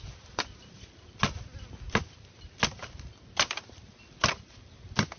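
Knife blade chopping a thin wooden stick against the ground: about eight sharp strikes, roughly one every three-quarters of a second, the first one faint.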